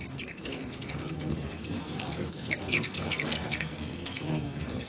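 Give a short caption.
Many hummingbirds chipping at window feeders.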